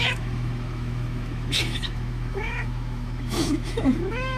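Domestic cat meowing repeatedly: several short, arched meows that rise and fall in pitch, with a few short sharp noises between them.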